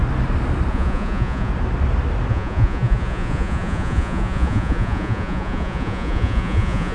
Triest, Via dell'Istria, Italy - traffic tunnel drone
tube resonances in the traffic tunnel below Via dell'Istria. The intense and almost violent drone at this place creates a sonic isolation to the listener, with strong physical impact.
(SD702, DPA4060)
Trieste, Italy, 6 September 2013